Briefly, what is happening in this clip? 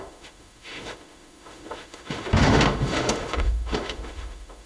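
A heavy Douglas fir log rolling across a truck's flatbed deck.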